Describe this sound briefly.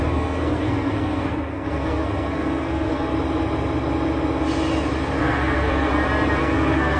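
ÖBB class 2070 diesel-hydraulic locomotive's diesel engine running steadily with a low drone.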